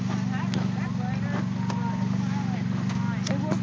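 Car engine idling steadily under the open hood, an even low hum. The car has been smoking and a hose is spitting fluid, which they take for power steering fluid.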